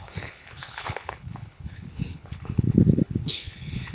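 Footsteps on mown grass with soft rustling and handling knocks, getting louder in the last second or so.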